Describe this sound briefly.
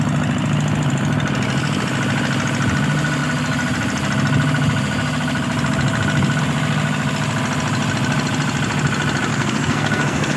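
Kubota two-wheel walking tractor's single-cylinder diesel engine running steadily under load while pulling a disc plough through the soil.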